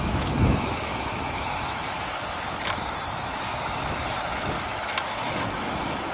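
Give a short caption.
Clemens Multiclean trunk-cleaning rotor whirling its nylon cords against young vine trunks and stakes, stripping off the shoots with a steady scraping and thrashing, over the steady running of the MTZ tractor's diesel engine.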